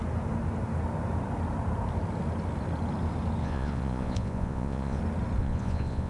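Outboard motor of a boat running at a steady speed, a constant low drone.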